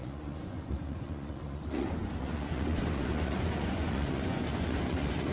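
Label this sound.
combine harvester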